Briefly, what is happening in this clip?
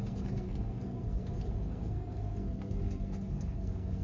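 Car interior noise while driving slowly.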